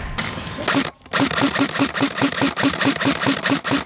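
Airsoft gun firing: one sharp shot, a moment of silence, then a steady string of shots at about six a second.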